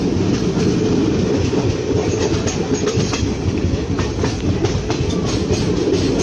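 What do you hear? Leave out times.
Passenger train running, heard from aboard: a steady heavy rumble.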